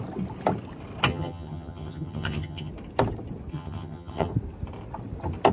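Water slapping against the hull of a small open fishing boat, a series of irregular sharp slaps over a low rumble of wind buffeting the microphone.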